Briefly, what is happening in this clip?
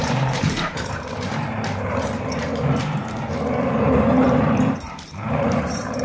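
Dogs (a boxer, a pit bull and a terrier mix) growling while they play tug-of-war over a rope toy.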